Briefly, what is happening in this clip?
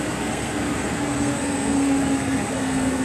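Car wash dryer blowers on a WashBot Transformer 3XM in-bay automatic, a loud rush of air with a motor tone and a steady high whine.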